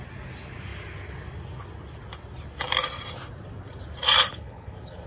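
Wire clothes hangers scraping and clinking along a ladder's metal rail as garments are pushed aside, twice: about two and a half seconds in and, louder, about four seconds in.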